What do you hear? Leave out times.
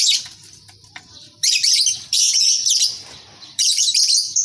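A colony of caged lovebirds chattering: shrill, sharp chirps in runs of quick repeated notes and dense clusters.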